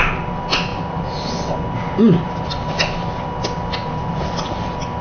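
Eating sounds: scattered sharp mouth clicks and lip smacks while chewing seafood, with one short spoken word about two seconds in.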